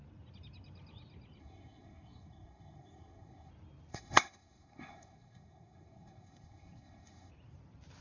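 A single sharp crack about four seconds in: an Avarice G2 slowpitch softball bat striking a softball off a batting tee. A fainter knock follows about half a second later.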